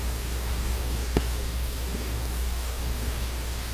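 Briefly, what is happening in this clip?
Microphone noise floor.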